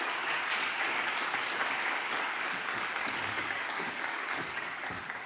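Audience applauding, a dense, steady clapping that tapers off near the end.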